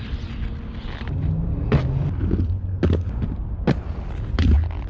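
Inline skate wheels rolling on asphalt, then a series of about five sharp clacks as the skates land and strike the pavement during tricks and jumps.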